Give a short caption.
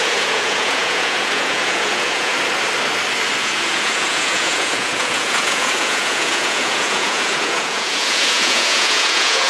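OO gauge model trains running on a layout: a steady rushing whirr of small electric motors and wheels on the track.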